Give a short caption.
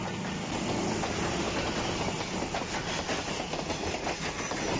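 Passenger train coaches running past at speed a few metres away: a loud, steady rush of wheels on the rails with fast, close-set clattering from the wheels crossing the track.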